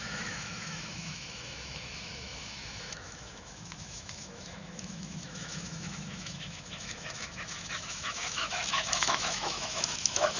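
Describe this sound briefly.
Two dogs, one a young puppy, playing and chasing over dry grass: the grass rustles and crackles under their paws, and the dogs pant and whimper.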